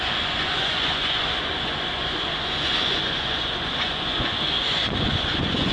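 A freight train of loaded covered grain hopper cars rolling past, a steady rumble and hiss of steel wheels on rail, with a couple of thumps a little past the middle.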